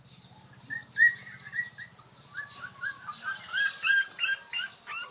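Young puppies squeaking and yipping while they wrestle: many short, high-pitched, slightly falling calls, a few a second, getting busier from about half a second in.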